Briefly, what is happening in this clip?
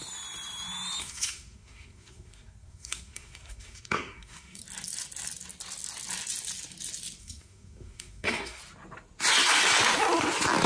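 Rubber balloons being handled, squeezed and cut over a bowl of slime: crackly, squishy noise in bursts.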